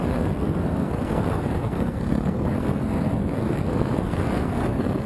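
Dirt bike engine running while riding a trail, steady and heavily muffled by wind buffeting on the microphone.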